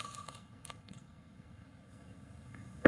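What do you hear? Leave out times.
Plastic spoon scraping baking soda in a can.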